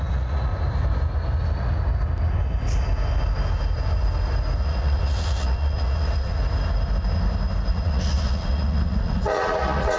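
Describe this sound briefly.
CSX diesel-electric locomotives running as they move slowly past, a steady low engine rumble.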